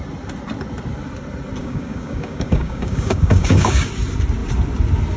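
Street traffic ambience, a low rumble heard from inside a stationary car's cabin, with a few clicks and a short louder sound about two-thirds of the way through.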